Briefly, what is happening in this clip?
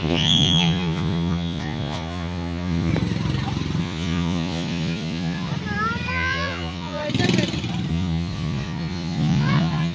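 Outdoor background of people's voices talking over traffic noise.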